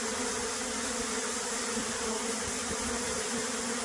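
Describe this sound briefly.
A honey bee swarm pouring out of a hive entrance: the wings of thousands of bees make a dense, steady hum with a low drone and a higher overtone, close to the microphone.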